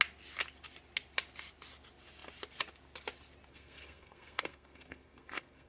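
A folded paper airplane being handled and flattened by hand: irregular sharp crinkles and snaps of stiff paper, a few each second.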